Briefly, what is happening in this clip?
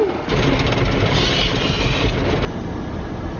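Automatic car wash heard from inside the car.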